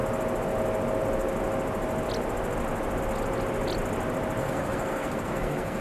Barragem, Salto do Castro, Paradela - Paradela, Barragem, Salto do Castro
Salto do Castro com som da barragem. Aqui o Douro entra pela primeira vez em Portugal. Mapa Sonoro do Rio Douro The general soundscape with the sound of the Power Plant. Here the Douro enters the Portuguese territory for the first time. Douro River Sound Map.